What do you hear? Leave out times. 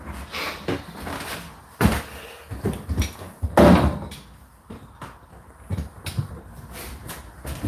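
Plastic knocks and clunks from an Indesit condenser tumble dryer's water reservoir drawer being gripped and pulled.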